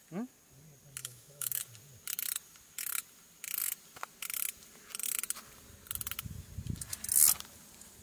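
Spinning reel being cranked in short, irregular bursts, its gears clicking faintly as line is wound in after a cast, with a dull low bump about six and a half seconds in.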